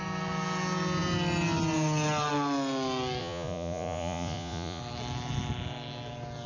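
Radio-controlled A6M Zero and F6F Hellcat warbird models making a low pass, their propeller engines droning. The drone grows loudest about one and a half seconds in, then drops in pitch and fades as they go by.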